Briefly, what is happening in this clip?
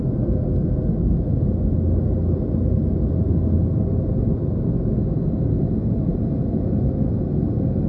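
Muffled, steady low rumble of a boat's engine and propeller heard underwater while the boat pulls on a set anchor under rising thrust.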